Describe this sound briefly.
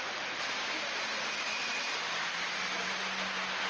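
City street traffic noise with the voices of passers-by.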